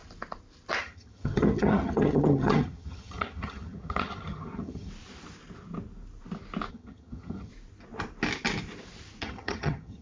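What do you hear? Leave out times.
MDF stop blocks and bolt-and-wing-nut hardware being handled and fitted on a wooden workbench: scattered knocks and clicks.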